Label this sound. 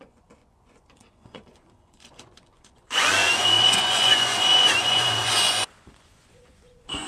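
wire brush grinder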